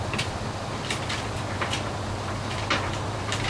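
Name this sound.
computer input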